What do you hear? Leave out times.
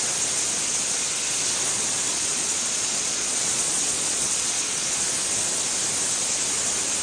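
Steady, loud hiss of a high-speed CNC milling machine cutting NAK80 mold steel with a small ball-nose end mill at 16000 rpm, with air or coolant blowing from nozzles at the cutter.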